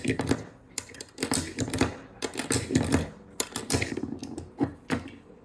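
Cartridges being pressed one after another into a Glock pistol magazine: a run of sharp clicks and scrapes of brass against the magazine lips and spring-loaded follower, in uneven clusters, stopping shortly before the end.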